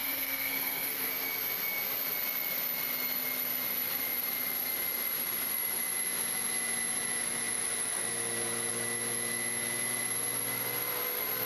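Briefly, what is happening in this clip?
A turbocharged Toyota Supra race car engine running on a chassis dyno.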